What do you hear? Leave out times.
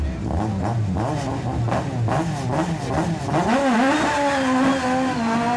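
Peugeot 306 Maxi rally car's four-cylinder engine at high revs.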